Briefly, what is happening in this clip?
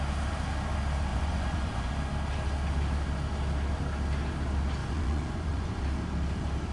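Heavy diesel road-building machinery running steadily.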